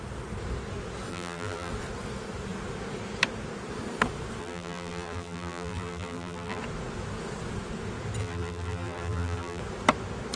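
Honeybees buzzing in a steady hum around an opened hive box, with a few sharp clicks as the frames are handled, about three and a half seconds in, half a second later and near the end.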